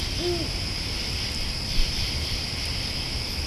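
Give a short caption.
Owl hooting in three bouts of several short, arched notes each, over the steady high chirring of insects and the low crackle of a campfire with a few sharp pops.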